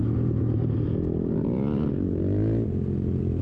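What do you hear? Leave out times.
Sport quad's single-cylinder four-stroke engine running hard on a trail, its revs rising and falling over and over with the throttle and gear changes.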